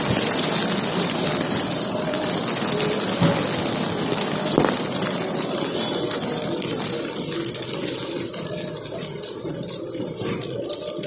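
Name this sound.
electrical arcing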